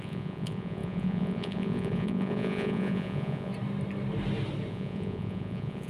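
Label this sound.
engine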